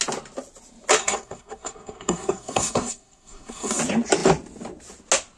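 Handling noise on a tabletop: plastic parts set down and a plastic toolbox opened and rummaged through, a run of clatters and clicks with two sharp clacks, about a second in and near the end.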